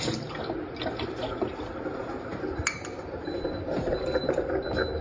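Water poured out of two small glass cups into a stainless steel sink. Sharp glass clinks follow, the loudest near the end as a cup is set down on the counter.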